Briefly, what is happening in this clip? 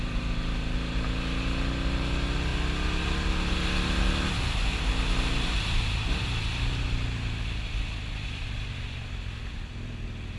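Husqvarna Nuda 900R's parallel-twin engine pulling under throttle on a ride. Its pitch climbs and drops back several times as the rider accelerates and shifts gears.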